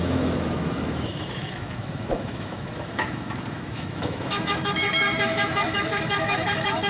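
Busy street traffic with engines running. A few sharp knocks come in the first half. From about four and a half seconds a vehicle horn sounds, held steady for about three seconds.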